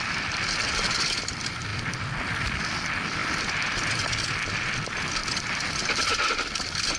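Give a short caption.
Mountain bike descending a dirt trail: knobby tyres grinding over loose dirt and stones, with the bike rattling and clicking continuously over the bumps.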